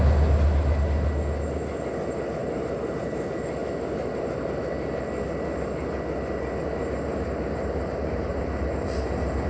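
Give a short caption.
Diesel-electric locomotives running.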